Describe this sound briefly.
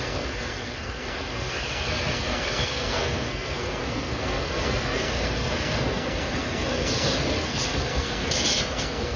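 Freight train of autorack cars rolling past at close range: a steady, loud rumble of steel wheels on rail.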